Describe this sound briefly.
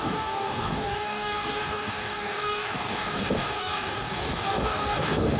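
DJI Spark quadcopter's propellers whining steadily as it hovers, with gusts of wind buffeting the microphone in low thumps.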